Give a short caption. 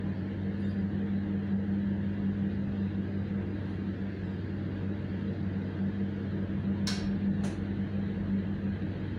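Steady low hum inside a train's passenger coach.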